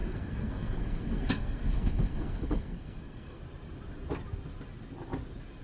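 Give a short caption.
Running rumble of a heritage railway coach, a former Class 117 DMU trailer, heard from its window, with sharp clicks of the wheels over rail joints at irregular intervals.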